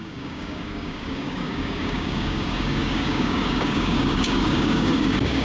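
Aircraft engine running steadily, growing louder over the first few seconds, with a thin high whine and a few light clicks in the second half.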